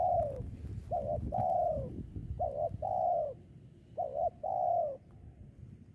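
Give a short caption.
Spotted dove cooing over and over: a long series of short, slightly falling coo notes in phrases of two to four, with brief pauses between phrases.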